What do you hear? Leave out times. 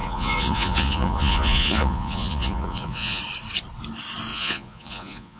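Fingers rubbing and pressing down on folded origami paper against a table, creasing the folds.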